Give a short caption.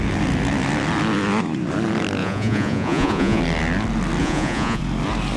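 Motocross dirt bike engines revving up and down hard as the bikes race along the dirt track, the pitch repeatedly rising and falling with the throttle.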